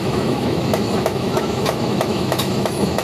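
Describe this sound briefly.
Pressurised liquid-fuel blowtorch burning with a steady noise as it heats a soldering iron for soldering a radiator tank, with a few faint clicks and taps.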